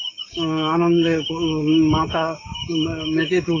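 Night insects, cricket-like, keep up a steady high pulsing chirp under a man's voice speaking in short phrases.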